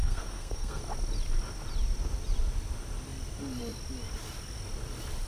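Outdoor roadside ambience: low wind rumble on the microphone and uneven steps through grass, with a few faint bird chirps and a short, low animal call about two-thirds of the way through.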